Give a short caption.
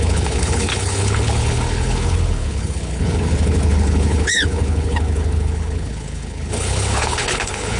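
Car engine running low as a tyre rolls slowly over toy reptiles on asphalt.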